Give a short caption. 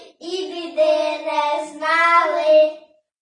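Two children singing a Ukrainian Christmas carol (koliadka).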